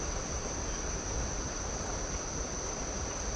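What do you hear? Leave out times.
Insects droning steadily in one high, unchanging pitch, over a low rumble.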